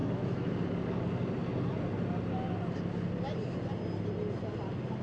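Steady city street traffic noise: a low engine hum over road noise, with no single event standing out.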